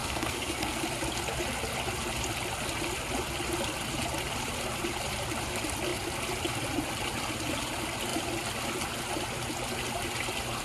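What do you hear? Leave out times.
Water trickling and splashing steadily into a koi pond.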